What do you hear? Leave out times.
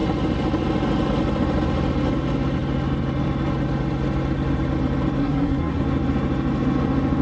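Helicopter engine and rotor running steadily, heard from inside the cabin: a constant drone with a strong low hum and many fixed tones.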